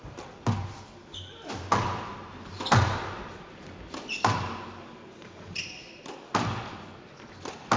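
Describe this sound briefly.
A squash rally.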